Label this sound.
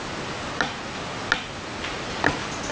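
cat claws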